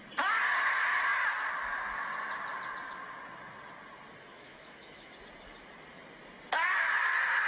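A marmot screaming: a long, loud, high call that starts sharply about half a second in and slowly fades, then a second scream near the end.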